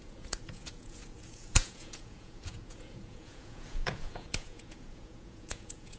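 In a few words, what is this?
clicks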